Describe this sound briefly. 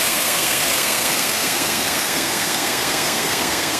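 A broad waterfall pouring over a rock ledge into its pool: a steady, loud rush of falling water with a strong hiss.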